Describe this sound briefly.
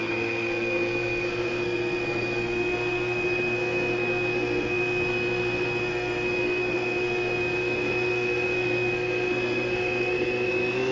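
RC model airplane's motor and propeller heard from the camera on the airframe, running steadily in cruise with a high whine over the drone.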